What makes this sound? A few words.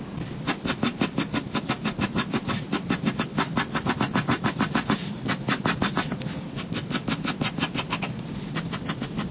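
pencil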